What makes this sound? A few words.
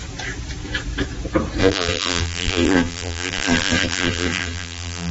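handling noise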